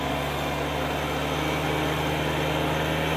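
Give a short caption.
Gas-powered leaf blower engine running at a steady high speed.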